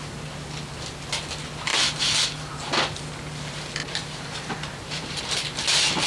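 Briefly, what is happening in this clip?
Wrapping paper tearing and crinkling in several short bursts as a present is unwrapped, with a few light knocks of a cardboard box, over a steady low hum.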